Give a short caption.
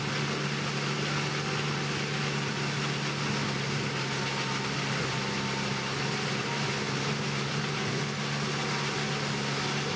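Feucht OB Future II fallen-fruit harvester's engine running steadily while the machine works along the orchard row picking up apples.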